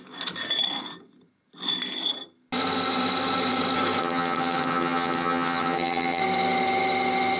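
Metal lathe running and cutting a metal tube, a loud, steady machine sound with a held whine that starts suddenly about a third of the way in, after two short bursts of noise. Near two-thirds of the way through the whine changes pitch as a boring bar works inside the bore.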